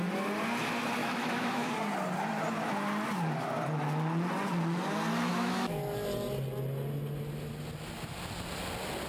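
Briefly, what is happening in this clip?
Drift cars at full throttle.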